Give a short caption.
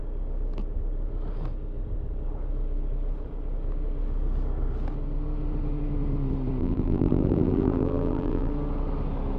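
Polaris snowmobile engine idling steadily.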